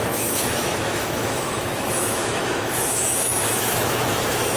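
Freight train of autorack cars rolling slowly past: a steady rumble of wheels on rail, with high-pitched wheel squeals coming in short spells about three times.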